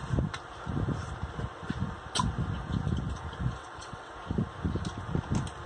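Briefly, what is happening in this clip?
Boiled king crab leg shells cracking and snapping by hand, many sharp cracks scattered throughout, with chewing and lip-smacking between them.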